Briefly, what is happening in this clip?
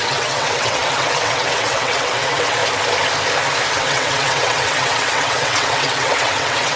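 Steady rush of running water in a koi tank.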